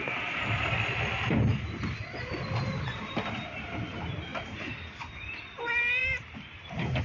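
A tabby domestic cat meowing, with one short, wavering meow about five and a half seconds in. A single sharp knock sounds about one and a half seconds in.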